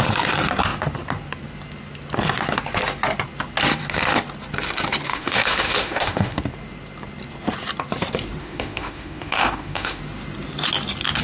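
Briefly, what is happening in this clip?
Crinkling and rustling of a small paper toy leaflet being unfolded and folded by hand, with scattered sharp clicks and taps throughout.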